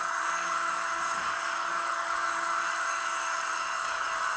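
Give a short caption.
Electric drill running at a steady, even speed, spinning a Flex-Hone abrasive against the face of a motorcycle brake rotor to scrub crud off it; a constant motor tone with a rasping hiss of abrasion.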